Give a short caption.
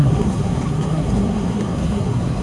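Low, steady engine and road rumble of a vehicle driving through city traffic, heard from inside its cabin.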